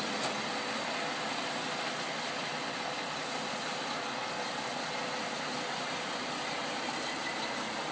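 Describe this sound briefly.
Diesel engine of a 2001 Mack RD688S semi-truck tractor idling steadily.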